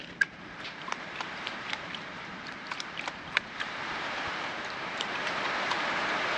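Water splashing and sloshing in a plastic gold pan being dipped and shaken in a tub of water to pan down concentrate. Scattered small clicks and drips come first, then the water noise grows steadily louder over the second half.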